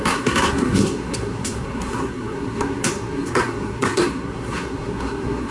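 Metal clicks and knocks of a handheld can opener being picked up and clamped onto a tuna can, the loudest clicks about three to four seconds in, after a plastic jar is moved on the countertop.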